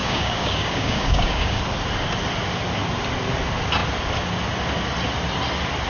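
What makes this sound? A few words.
ambience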